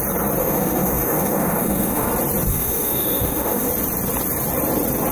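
Steady outdoor background noise: a low rumble with hiss, no distinct events; the snipe is not calling.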